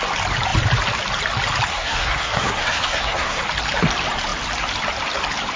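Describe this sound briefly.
A shallow beck running steadily over stones at the mouth of a stone culvert tunnel, with a couple of faint knocks.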